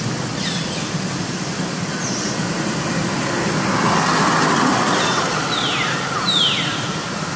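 Outdoor background with a steady low hum, swelling into the broad noise of a passing vehicle about four and a half seconds in, then two quick high calls that slide downward near the end.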